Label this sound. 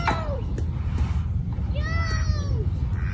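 peacock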